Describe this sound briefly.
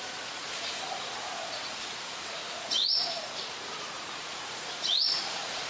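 Brown-throated sunbird calling.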